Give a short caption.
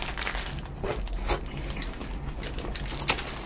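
Paper burger wrapper crinkling as it is handled, with the wet crunch of chewing a bite of burger with raw onion and lettuce, in many short irregular rustles and crunches.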